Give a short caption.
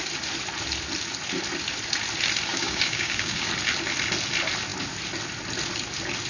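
Steady rain: an even hiss of falling rain with a dense, fine patter of drops.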